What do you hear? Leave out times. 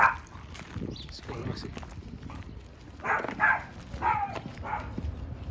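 Footsteps on a gravel-and-dirt path as a dog is walked on a leash, with a few short voice-like sounds.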